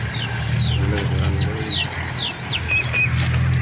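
Small birds chirping: many short, quick whistles that slide downward in pitch, several a second, over a steady low hum.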